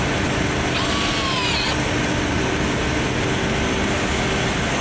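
Cordless drill-driver driving a screw to fix a hinge on a cabinet panel: a short whine about a second in, lasting just under a second and dropping in pitch as it stops, over a steady workshop hum.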